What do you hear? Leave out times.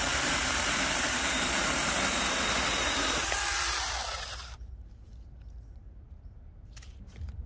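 Small cordless electric mini chainsaw cutting through logs in two long runs: each starts suddenly at full speed and runs steadily.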